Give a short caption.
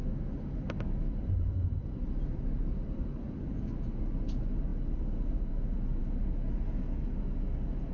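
Airbus A320's CFM56 engines and rolling gear heard from inside the cabin while taxiing: a loud, steady low rumble.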